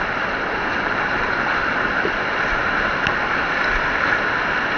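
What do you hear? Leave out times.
Rushing whitewater of a river rapid heard from a kayak being paddled through it.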